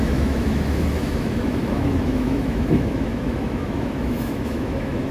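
Hong Kong tram running, heard from inside the car: a steady rumble with a low hum, and a single knock about two and a half seconds in.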